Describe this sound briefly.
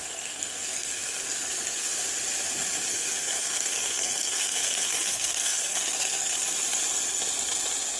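Potstickers sizzling in oil in a non-stick frying pan as the last of the added water boils off. A steady, high sizzle.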